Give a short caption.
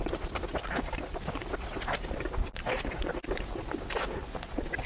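Close-up wet chewing and lip-smacking on a soft taro sponge roll with taro-paste filling.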